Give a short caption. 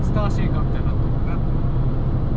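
Steady cabin noise of a Fiat 500 1.2 with manual gearbox cruising at expressway speed: the low drone of its small four-cylinder engine mixed with tyre and road noise, heard from inside the car.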